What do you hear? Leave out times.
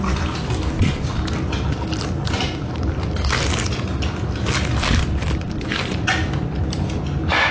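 Eggs frying in oil in a small wok on a gas stove.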